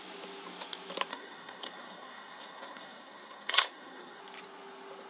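Scattered light knocks and clicks of mesquite boards being handled and set into a flexible rubber mold, with one louder knock a little under four seconds in.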